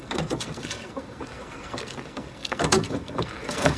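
Rowing boat under oars: wooden oars knocking in their metal rowlocks and working the water, with two louder knocks in the second half, over a low rumble of wind on the microphone.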